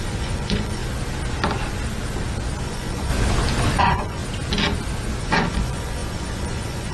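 Kitchen knife and hands working a squirrel carcass on a plastic cutting board, making a handful of short taps and clicks, with one sharper knock about three and a half seconds in.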